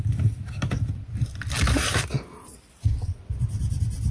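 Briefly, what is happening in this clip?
Colour pencil scratching on paper, writing colour names on a swatch chart in small strokes, with a few louder scrapes against the sheet.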